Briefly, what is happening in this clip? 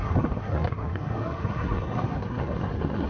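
Freight train rolling past close by: a loud, continuous rumble of the diesel locomotive and covered hopper cars on the rails.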